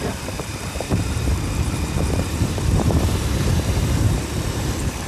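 Motorcycle engine running under way, heard as a steady low rumble mixed with wind and road noise on the microphone.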